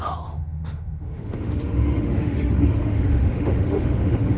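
Low rumble of a car's cabin on the move, getting louder about one and a half seconds in, with a brief sound near the start.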